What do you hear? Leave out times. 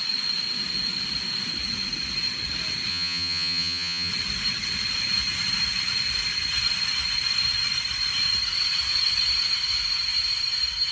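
Passenger train rolling slowly into a station, heard from a coach window.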